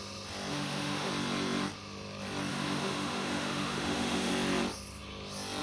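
Small electric motor running with a black abrasive wheel on its shaft, a metal ring pressed against the spinning wheel for grinding and polishing. The grinding noise comes in long strokes and falls away briefly about two and five seconds in, as the ring is lifted and turned.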